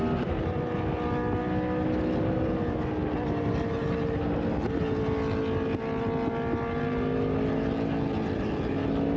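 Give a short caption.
2023 Yamaha MT-10's crossplane inline-four engine running under way, heard from on the bike: its note climbs in pitch under throttle, drops sharply at gear changes a few times, and holds steady between climbs.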